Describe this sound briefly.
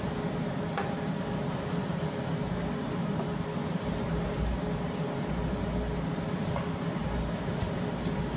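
Induction foil sealing machine running, the steady hum and whir of its cooling fan and conveyor.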